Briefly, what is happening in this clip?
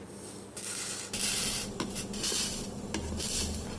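Gloved hands handling a copper-foiled glass box on a wooden board.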